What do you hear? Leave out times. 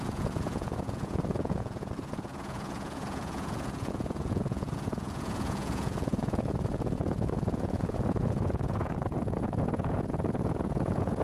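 Helicopter in flight: steady rotor and engine noise heard from aboard.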